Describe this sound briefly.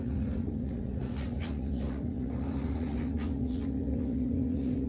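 A steady low hum holding one pitch, with faint scattered clicks and rustles.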